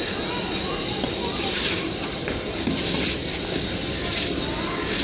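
Soft grass broom swishing across a concrete floor in short sweeping strokes, one every second or two.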